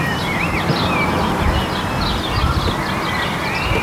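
Several birds chirping and calling in the background, a busy mix of short high chirps and rising and falling whistles.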